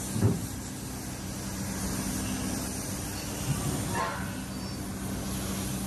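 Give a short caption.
Compressed-air paint spray gun hissing steadily while spraying paint, over a steady low hum.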